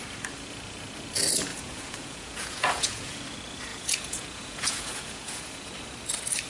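Fabric scissors snipping off the excess ends of fabric strips on a denim piece: about six separate, fairly quiet snips spaced a second or so apart.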